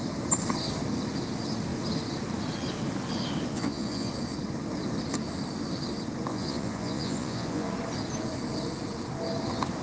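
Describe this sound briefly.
Steady low outdoor background rumble, with a faint steady high hum and scattered faint bird chirps.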